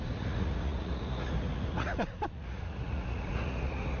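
Fantic Caballero 500 motorcycle's 449 cc single-cylinder engine running under hard acceleration at speed, buried in heavy wind rush on the onboard microphone.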